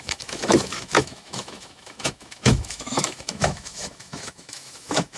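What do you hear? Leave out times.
Plastic dashboard trim bezel around a 2014 Smart Electric Drive's stereo being pried off with a plastic pry tool: irregular clicks, taps and snaps of the tool and the retaining clips letting go.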